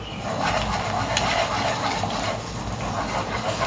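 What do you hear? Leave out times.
Wooden rolling pin stirring hot water in a pan, a soft scraping with a few light knocks against the pan.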